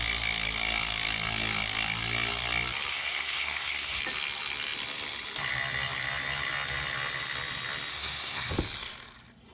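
Milwaukee cordless electric ratchet running continuously as it spins a bolt. Its motor note shifts about three seconds in and again near six seconds, and it stops about a second before the end.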